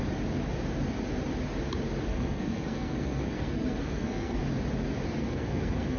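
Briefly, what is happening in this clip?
Steady low background hum of the room.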